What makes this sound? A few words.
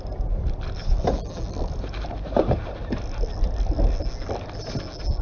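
boat deck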